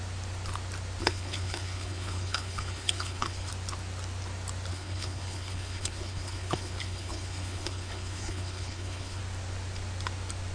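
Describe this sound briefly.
A person chewing fried chicken with the mouth closed: scattered small crunches and clicks over a steady low hum.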